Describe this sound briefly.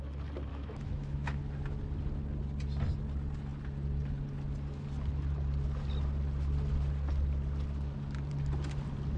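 Jon boat's outboard motor running steadily while trawling.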